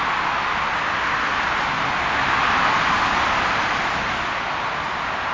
Nærum, Denmark - Vehicles on highway
Recording of vehicles passing on highway under a concrete overpass/bridge. MS recording with a Zoom H5 and the MSH-6 head. Figure 8 microphone oriented parallel to the road. Converted to stereo. No extra processing.
Danmark, 7 October